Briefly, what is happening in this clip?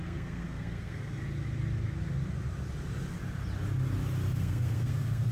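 A motor vehicle passing by.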